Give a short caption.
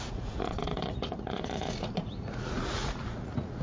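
Trigger spray bottle squirting soapy water onto A/C lines and fittings in a soap-and-water leak test, in short bursts, mixed with scraping and handling noises.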